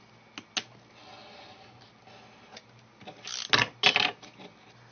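Steel ruler and craft knife handled on a cutting mat: a few light metallic clicks, then two loud, short clattering sounds about three and a half seconds in.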